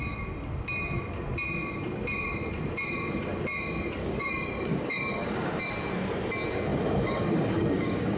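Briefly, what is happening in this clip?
Caltrain passenger train passing through the station.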